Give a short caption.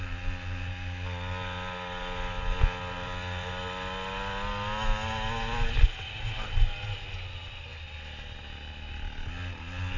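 Minimoto's small two-stroke engine heard from on board, revving up with rising pitch along the straights and dropping off sharply when the throttle closes for the corners, over and over.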